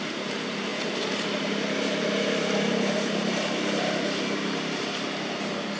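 Engine hum of a motor vehicle, steady with a low drone, swelling about two and a half seconds in and then easing off.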